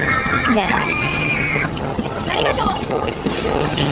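A whinny-like animal cry from the film soundtrack, held at a steady pitch for about a second, followed by a shorter call near two and a half seconds in.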